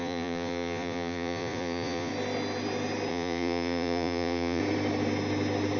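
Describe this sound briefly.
Whirlpool AWO12963S front-loading washing machine spinning its drum.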